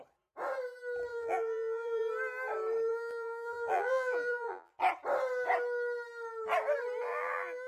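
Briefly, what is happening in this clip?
A Siberian husky and an Alaskan Malamute howling together: long, held howls with their voices overlapping, broken by short pauses between howls.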